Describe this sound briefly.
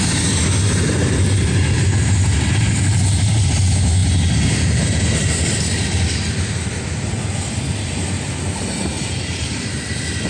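Freight cars of a mixed freight train rolling past close by.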